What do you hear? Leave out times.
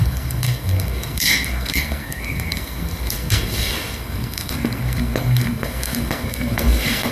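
A few sharp knocks.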